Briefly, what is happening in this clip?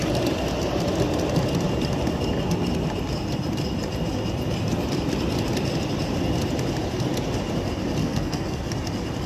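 Large-scale garden model train rolling past on curved track, the passenger cars' wheels clicking rapidly and steadily over the rails.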